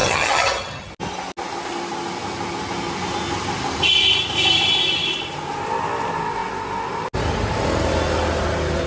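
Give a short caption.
Tyre-shop and street background sound in several short cuts, with traffic running.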